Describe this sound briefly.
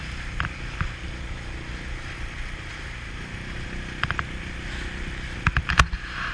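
Suzuki DF6 single-cylinder four-stroke outboard motor running under way on a small inflatable boat, with scattered knocks through the run.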